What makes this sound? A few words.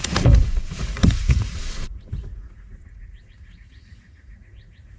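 bird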